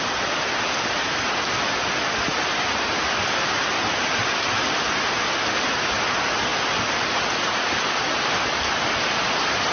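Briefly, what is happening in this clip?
Steady rain falling on leaves and wet ground, an even hiss that holds level throughout.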